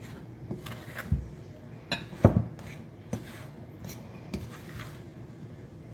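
A fork mixing thick, sticky shortcake dough in a bowl: irregular scrapes and clinks of the fork against the bowl, with a louder knock about two seconds in.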